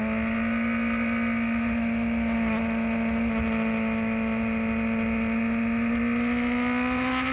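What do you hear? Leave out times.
Sport motorcycle engine running hard at high revs, heard from the bike's onboard camera.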